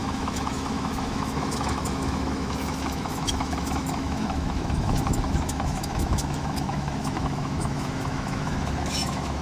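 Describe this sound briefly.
Small crawler dozer working, its engine running steadily under a fast, continuous clatter of steel tracks and stone.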